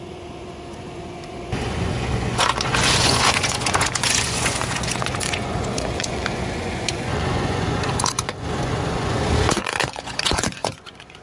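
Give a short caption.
A car tyre rolling slowly over hard plastic toys, crushing them: many sharp cracks and snaps of breaking plastic over the low running of the car's engine.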